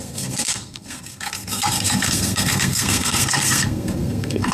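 A wet brush scrubbing inside an aluminium GI rifle magazine body: irregular rasping strokes of bristles on metal, getting busier and louder near the end.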